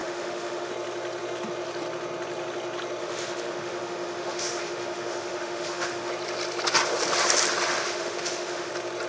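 Pool water splashing as people wade and swim, with a louder splash about six and a half seconds in, over a steady mechanical hum.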